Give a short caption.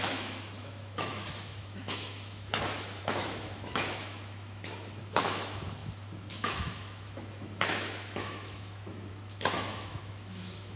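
Badminton rally in a large hall: rackets striking the shuttlecock in quick succession, each hit a sharp crack with a short echo, mixed with thuds of players' shoes on the court. A steady low hum runs underneath.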